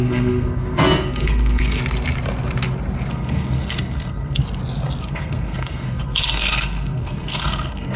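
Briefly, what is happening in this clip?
Crisp deep-fried battered bacon-stuffed onion crunching in several short bursts.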